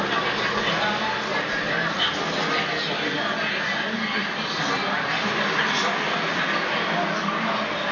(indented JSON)
{
  "title": "Lázně, Bus Stop",
  "date": "2011-05-18 10:24:00",
  "description": "Its site-specific sound instalation. Sounds of energic big cities inside bus stops and phone booths in small town.\nOriginal sound record of Barcelona by",
  "latitude": "49.47",
  "longitude": "17.11",
  "altitude": "228",
  "timezone": "Europe/Prague"
}